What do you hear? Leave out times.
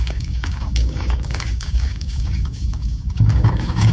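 Hands crushing and squeezing dry, crumbly blue-dyed gym chalk, with irregular dusty crunching and crackling as the chunks break into powder.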